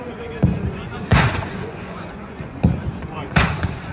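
Footballs being kicked hard in a shooting drill: four sharp thuds, the loudest about a second in, each with a short echo.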